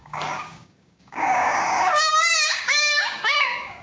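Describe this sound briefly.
A French bulldog puppy barking in a string of high-pitched yips and whines.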